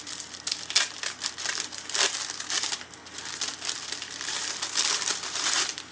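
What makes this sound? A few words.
plastic packaging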